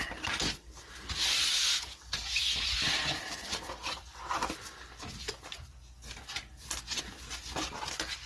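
Trading cards being handled with nitrile-gloved hands: soft rubbing and sliding of card stock with small clicks, and a brief rustle about one and a half seconds in.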